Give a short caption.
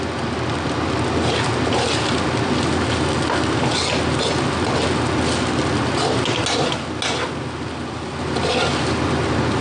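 Fried rice being stir-fried in a metal wok: a spatula scrapes and knocks against the pan at irregular intervals over a steady sizzle.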